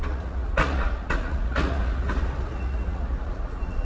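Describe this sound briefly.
A car driving in city traffic, with a steady low road rumble.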